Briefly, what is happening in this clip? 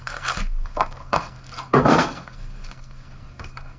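Foil trading-card pack wrappers crinkling as a stack of packs is handled, in short rustles.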